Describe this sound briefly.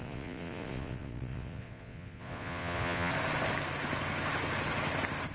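Tall garden fountain jet falling back into its basin.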